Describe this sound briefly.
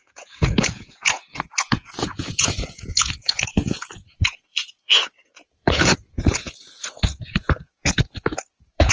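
Close-miked chewing and crunching of crispy fried chicken.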